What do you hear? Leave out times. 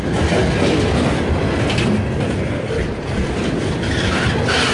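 Freight train cars rolling past close by: a steady rumble of steel wheels on rail.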